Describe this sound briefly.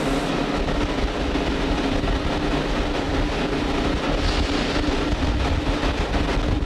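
Steady launch-pad ambience of a fuelled Falcon 9 venting liquid oxygen: an even hiss and low rumble with a constant hum underneath.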